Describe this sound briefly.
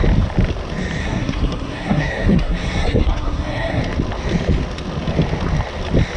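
Wind buffeting the microphone of a camera on a moving bicycle, over a steady low rumble from the tyres rolling on rough tarmac.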